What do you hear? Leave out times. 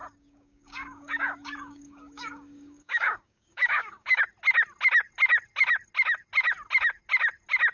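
Female grey francolin (teetar) calling.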